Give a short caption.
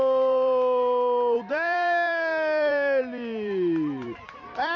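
Commentator's long, drawn-out 'goool' goal shout.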